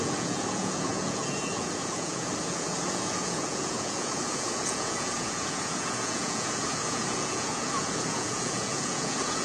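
Traffic on a rain-flooded street: a steady wash of rain and water noise with vehicle engines running.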